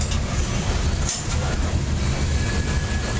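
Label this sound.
freight train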